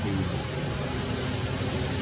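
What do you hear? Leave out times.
Insects shrilling in a steady high-pitched whine.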